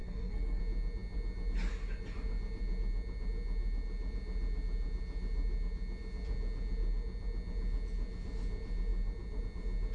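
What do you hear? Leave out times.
Hankai Tramway streetcar running between stops, heard from inside the car: a steady low rumble of the wheels on the rails with a constant hum.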